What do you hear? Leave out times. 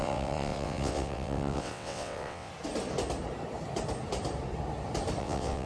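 A JR E531-series electric train pulls into the station alongside the platform, its running noise steady.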